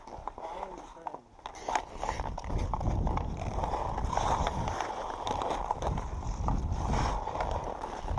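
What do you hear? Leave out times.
Hockey skates scraping and carving on outdoor rink ice during a pickup game.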